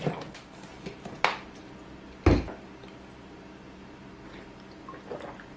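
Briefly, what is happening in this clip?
Water poured into a glass pitcher trickling to a stop.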